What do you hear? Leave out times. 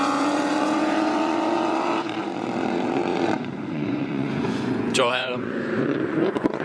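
A Ford Mustang GT's 5.0 Coyote V8 and a Dodge Charger's Hemi V8 launch hard from a standing start and accelerate flat out. The engine note climbs in pitch through about three gear changes, holds.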